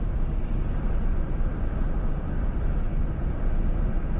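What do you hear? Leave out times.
Steady low rumble of a car's tyres and engine at highway speed, heard from inside the car.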